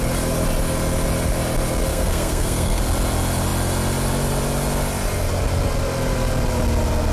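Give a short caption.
Harley-Davidson Pan America Special's liquid-cooled Revolution Max V-twin through its stock muffler, heard on board while riding. The revs climb and drop back again and again as the rider accelerates and shifts through the gears.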